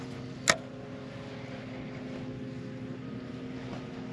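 Micro skiff's motor running steadily, a hum with several steady pitches. A single sharp click sounds about two-thirds of a second in.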